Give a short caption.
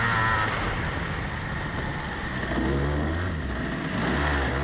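Rotax Max 125cc single-cylinder two-stroke kart engine heard from onboard, revving up and down through the corners.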